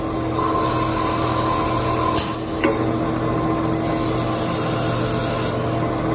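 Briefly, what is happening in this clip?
Automatic wood lathe running: a steady motor hum under the rasping of cutters shaving and drilling a spinning wooden blank. A few sharp clicks as the machine cycles through its parts.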